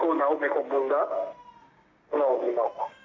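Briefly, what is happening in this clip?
Speech only: a voice speaking in two short phrases with a pause between them.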